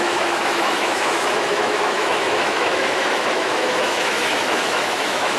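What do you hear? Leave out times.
Kintetsu electric trains, an Urban Liner limited express among them, running through the station at close range.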